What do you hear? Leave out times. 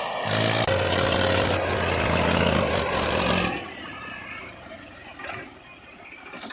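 Powertrac Euro 50 tractor's diesel engine running.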